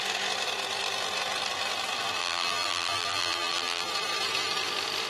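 Homemade 3D printer with a direct granules extruder running as it prints at 20 mm per second: a faint, steady whir of its motors with a few thin held tones.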